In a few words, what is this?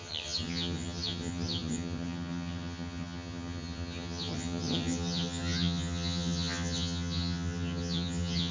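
bird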